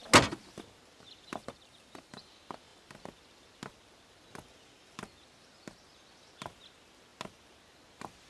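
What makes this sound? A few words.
car door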